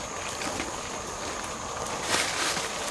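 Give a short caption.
Footsteps on the forest floor, rustling through leaf litter.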